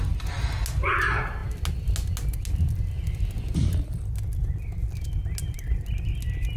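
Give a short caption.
Wet squelching and sticky clicks of a gloved hand kneading raw minced meat and pressing it into bell peppers, over a steady low hum.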